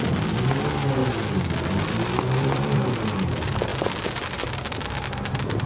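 Fireworks crackling and popping over an engine revving up and down again and again, a rise and fall about every two seconds.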